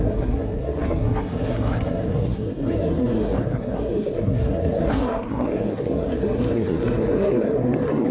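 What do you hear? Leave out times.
Surfskate wheels rolling over rough asphalt with a steady rumble that swells and fades as the boards pump through the rollers, mixed with wind rushing over the microphone.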